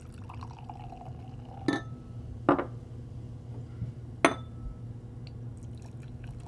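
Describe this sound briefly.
Sparkling cider poured from a bottle into glass tumblers, in two separate pours with the gurgling pitch of the filling glass. About five sharp glass clinks come between and after the pours.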